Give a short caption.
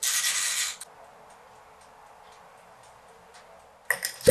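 Kitchen handling sounds.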